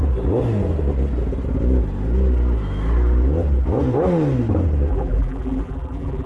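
Kawasaki ZX-10R's inline-four engine blipped several times while rolling slowly in traffic, the pitch rising and falling with each twist of the throttle, the biggest revs just after the start and about three and a half seconds in, over a deep steady rumble.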